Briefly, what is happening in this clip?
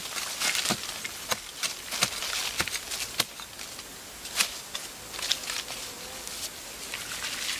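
A wooden digging stick jabbing and levering into dry, sandy soil.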